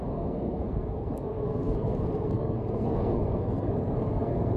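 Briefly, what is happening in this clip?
Yamaha XSR700's parallel-twin engine running steadily as the motorcycle rides along, mixed with wind and road noise.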